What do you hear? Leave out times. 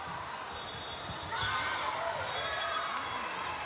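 Indoor volleyball play in a large reverberant gym: repeated sharp ball contacts and footwork on the hardwood court under a steady hubbub of player and spectator voices.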